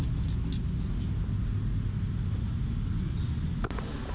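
Steady low rumble of street noise on a camera that is being carried, with a few faint light clicks early on and one sharp click about three and a half seconds in.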